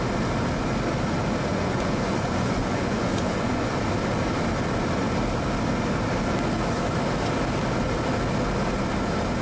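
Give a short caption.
Steady vehicle rumble and road noise on a slushy highway, unbroken throughout.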